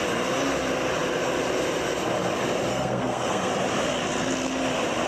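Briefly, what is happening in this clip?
Bobcat S595 skid steer loader's 74 HP Doosan diesel running steadily with an even hum while the machine works its loader arms and drives.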